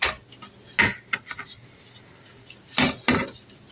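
Hard plastic clicks and taps as the plastic base of a Honeywell CT30A thermostat is handled and fitted against its wall plate: a click just after the start, a sharper one about a second in with a few faint ticks after it, and two more close together near the end.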